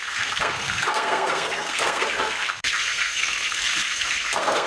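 Hot ghee sizzling and crackling in an iron wok as spring rolls deep-fry, a dense steady hiss. It breaks off for a moment about two and a half seconds in.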